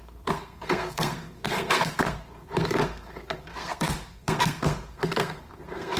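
Fingerboard clacking and tapping against a tabletop and a cardboard box edge as tricks are popped and landed: a long string of sharp, irregular clacks, several a second.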